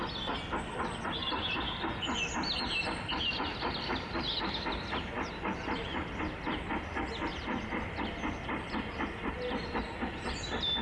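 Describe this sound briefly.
Steam locomotive approaching at low speed.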